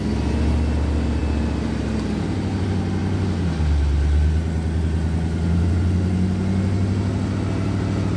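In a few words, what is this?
truck engine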